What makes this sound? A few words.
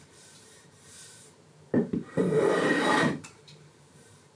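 hand plane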